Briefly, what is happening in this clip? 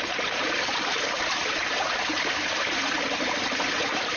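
Steady running water, trickling without a break.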